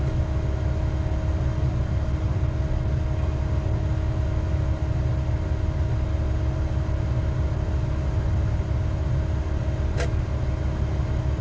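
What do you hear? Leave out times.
Log loader's diesel engine idling steadily: a deep rumble with a steady whine on top.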